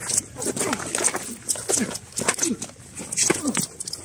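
Two armoured sparring fighters grunting with effort as they grapple at close quarters: about four short grunts, each dropping in pitch. Between them come quick knocks and scuffs of padded armour, weapons and feet.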